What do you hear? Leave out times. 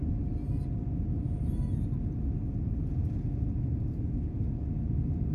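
Steady low rumble inside a jet airliner's cabin as the plane rolls along the ground, engines running.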